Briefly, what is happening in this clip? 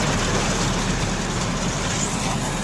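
Self-propelled corn harvester running as it cuts standing maize. Its engine and harvesting machinery make a steady din that grows steadily louder as the machine comes closer.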